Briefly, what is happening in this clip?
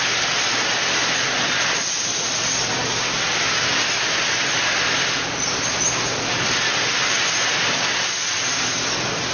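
Automatic woven-bag packing line running.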